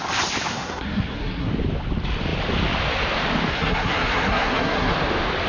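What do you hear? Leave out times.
Wind buffeting the microphone in gusts over the wash of small waves breaking on the shore.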